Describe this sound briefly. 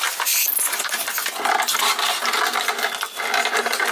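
Furniture dolly casters rolling and rattling over a bare subfloor under a tall wooden cabinet, a dense run of clicks and scrapes, with knocks and rubbing as the cabinet is nudged into place against the wall.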